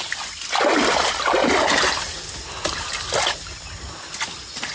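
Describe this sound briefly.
Water splashing and sloshing as a large slatted cage fish trap is pushed down into shallow water.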